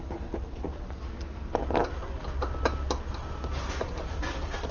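Scattered small clicks and taps of hard plastic as hands work the mobility scooter's rear shroud and its screw-in knobs, with a cluster of clicks about two seconds in.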